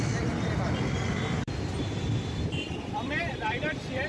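Road traffic noise: a steady low rumble of vehicle engines, with a brief break in the sound about halfway through. Voices talking join in near the end.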